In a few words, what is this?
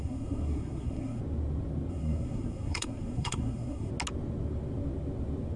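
clicks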